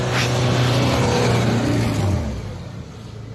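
Toyota Land Cruiser 4x4's engine revving hard as it pushes through deep snow, then its pitch falls and it gets quieter about two seconds in.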